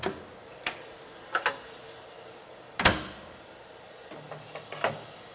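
Scattered mechanical clicks and knocks from industrial robot cells, the loudest a sharp clunk about two and a half seconds in, with a brief low motor hum near the end over a faint steady machine hum.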